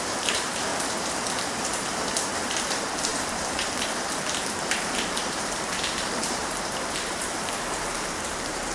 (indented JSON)
{
  "title": "Via Bossi, Pavia, Italy - Heavy rain",
  "date": "2012-10-27 21:05:00",
  "description": "Exit from the house: heavy rain in the courtyard. sounds of water on the stones, gutter, shelter. Then enter in the house again.",
  "latitude": "45.18",
  "longitude": "9.16",
  "altitude": "75",
  "timezone": "Europe/Rome"
}